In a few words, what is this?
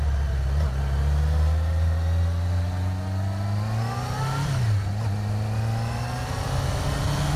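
motorcycle engine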